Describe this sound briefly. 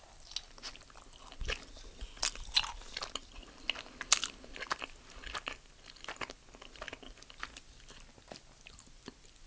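Close-miked chewing and biting of Domino's cheese pizza, with crunchy crackles from the crust.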